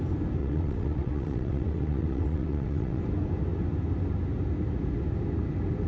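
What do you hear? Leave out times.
Steady cabin drone of an Airbus A321-231 in flight: engine and airflow noise from its IAE V2500 engines, heavy in the low end.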